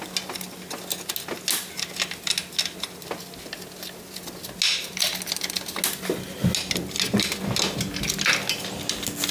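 Irregular light metal clicks and taps as a cam chain guide and its 10 mm bolts are fitted to an engine by hand. The sharpest click comes about four and a half seconds in, over a faint steady hum.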